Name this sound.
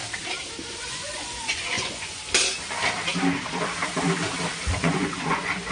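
frying pan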